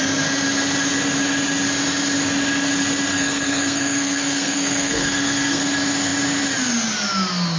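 Vacuum cleaner drawing air through an Oneida cyclone separator on a large plastic collection bin, running at full power with a steady whine over rushing air. It is switched off about six and a half seconds in, and its pitch falls as the motor winds down.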